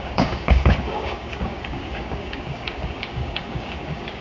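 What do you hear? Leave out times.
Running footsteps on a hardwood gym floor.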